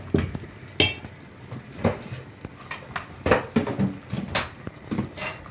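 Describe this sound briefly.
Wooden spoon stirring a thick tomato and flour mixture in a stainless steel pot, knocking and scraping against the pot's sides and bottom in irregular clicks.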